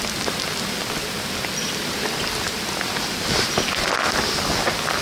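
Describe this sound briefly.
Footsteps on a rocky gravel track: scattered small crunches and clicks of loose stones underfoot.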